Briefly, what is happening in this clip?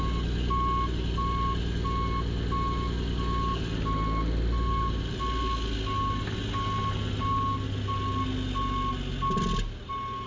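Diesel dump truck backing up, its reverse alarm beeping at a steady even rate over the engine's low running.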